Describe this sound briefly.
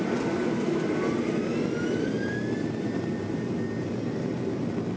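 Jet airliner's turbofan engines heard from inside the cabin at takeoff power.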